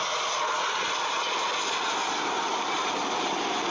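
Eurocopter EC120 Colibri helicopter flying past low, a steady turbine and rotor noise with no break.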